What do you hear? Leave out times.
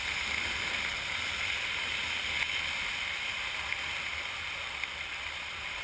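Steady wind rushing over the microphone of a skydiver's camera during descent under an open parachute canopy.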